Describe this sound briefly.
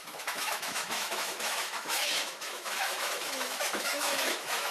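Latex twisting balloon squeaking and rubbing as it is twisted into an animal shape, with a few louder squeaks standing out.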